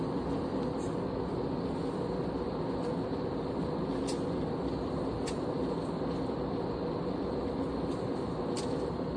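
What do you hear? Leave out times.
Steady cabin noise of an Airbus A320-family jet descending.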